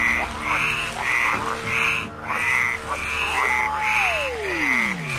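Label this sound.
croaking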